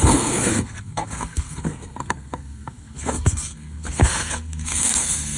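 Embroidery thread being drawn through fabric stretched in a wooden hoop: a rustling scrape in several pulls, with a few sharp clicks and knocks from handling the hoop and needle.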